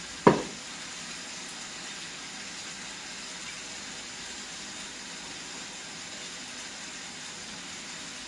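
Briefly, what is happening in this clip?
Food sizzling steadily in a frying pan on a stovetop.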